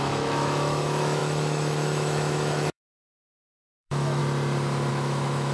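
BMW car's exhaust at the tailpipe, engine held at steady revs for a static exhaust noise test, with a phone meter reading in the 80s of dB(A), under the 98 dBA limit at half a metre. The sound cuts off sharply about two and a half seconds in and comes back about a second later, unchanged.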